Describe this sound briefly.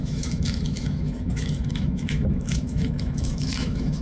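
Paper template being torn away from around rows of small finishing nails in a board: a series of short, scattered paper rips.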